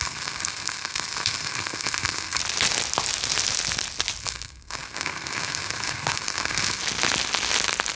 Sound effects > Objects / House appliances
Plastic bag crunched
Stereo recording of small plastic bag being crunched with hand
bag, crunch, plastic